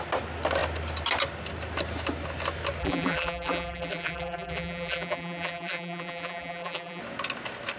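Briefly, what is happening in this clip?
Irregular small metallic clicks and clinks of a wrench and loose bolts as the two bolts holding a block-off plate on a car's intake manifold are undone and lifted out.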